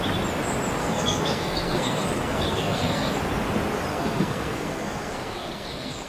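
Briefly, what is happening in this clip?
Birds chirping, many short high calls scattered throughout, over a steady hiss of background noise.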